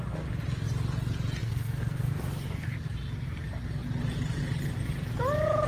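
A chicken gives one drawn-out, wavering call lasting about a second, near the end. Under it runs a steady low rumble.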